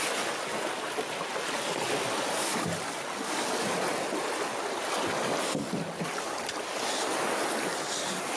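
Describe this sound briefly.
Wind and lake water lapping, a steady rush, with a few brief knocks or splashes now and then.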